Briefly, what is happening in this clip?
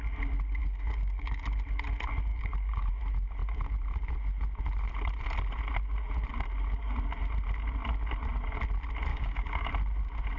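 Mountain bike riding downhill, heard through a handlebar-mounted action camera: a loud rumble of wind on the microphone with tyre and frame rattle.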